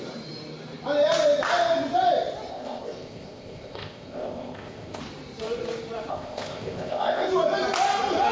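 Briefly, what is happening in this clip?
Voices shouting and calling out on a football pitch in bursts, with scattered sharp knocks between them.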